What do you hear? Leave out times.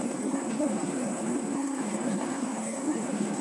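Steady machinery hum of a Statec Binder semi-automatic big-bag filling line, with a low steady tone under a high hiss, as a filled bag on its pallet moves out along the roller conveyor. A few faint clicks sound over it.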